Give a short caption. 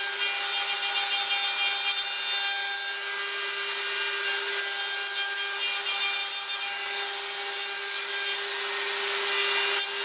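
Router with a dovetail bit running and cutting through wood in a dovetail jig, its steady whine rising and dipping with the load.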